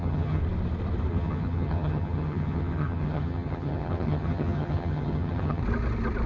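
Bass boat's outboard motor running steadily at low speed, mixed with wind and water noise as the boat cruises; the sound shifts slightly about five and a half seconds in.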